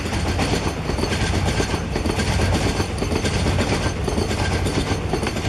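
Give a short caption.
Passenger coaches of an express train rolling past at speed, their wheels clicking in a steady clickety-clack.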